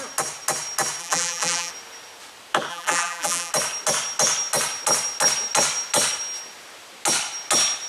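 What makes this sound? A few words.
hammer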